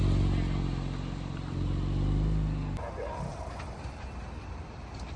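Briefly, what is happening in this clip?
Porsche 911 Turbo S twin-turbocharged flat-six engine running as the car rolls past at low speed.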